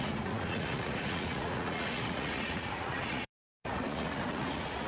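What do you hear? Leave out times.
Howrah–Patna Jan Shatabdi Express, an electric-hauled train of LHB coaches, approaching and running past at speed.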